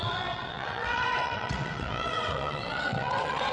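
Volleyball play on a hardwood gym floor: short sneaker squeaks and scattered thuds of feet and ball, mixed with indistinct shouts from players, in a large gym.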